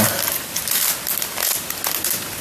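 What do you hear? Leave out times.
Irregular plastic clicks and scrapes of a Dayan+MF8 pentahedron twisty puzzle being twisted by hand.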